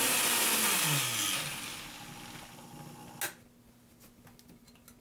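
High-speed countertop blender running on a batch of tomatoes, sun-dried tomatoes, olive oil and water. It starts loud, the motor pitch falls and the sound fades over about three seconds, then there is a sharp click about three seconds in.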